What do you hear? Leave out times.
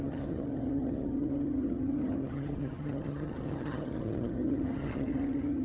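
Enduro dirt bike engine revving up and down as the bike is ridden, its pitch rising and falling continuously.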